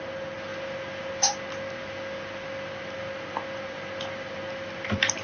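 A few faint clicks of a computer mouse, single ones about one and a half and three and a half seconds in and a quick run of several near the end, over a steady low electrical hum.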